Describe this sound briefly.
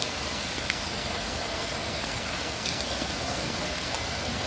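Heavy rain pouring onto floodwater and foliage, a steady hiss.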